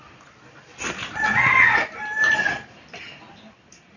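A rooster crowing once, about a second in, for roughly two seconds, in two linked parts.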